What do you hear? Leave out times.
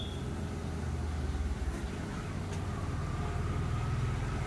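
Steady low rumble of background noise.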